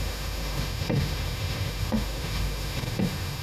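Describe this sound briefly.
Julienned carrots, sweet potato and onion sizzling in a nonstick frying pan while a wooden spoon stirs them.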